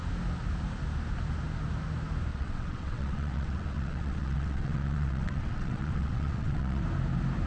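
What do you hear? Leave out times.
Low, steady engine rumble from a motor vehicle or boat some way off.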